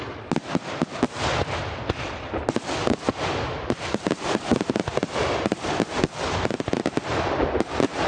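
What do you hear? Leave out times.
Aerial fireworks display.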